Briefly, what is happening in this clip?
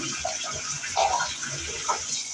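Water running and splashing into a plastic washing basin as dishes and cups are rinsed by hand, with occasional clinks of utensils against each other.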